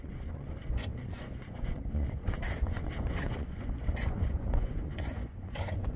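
Steel shovel blade scraping and knocking into dry, stony soil in irregular strokes while digging, over wind rumbling on the microphone.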